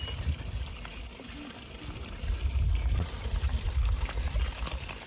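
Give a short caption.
Whole cooked chicken being torn apart by hand: wet squelching of juicy meat and skin pulling away.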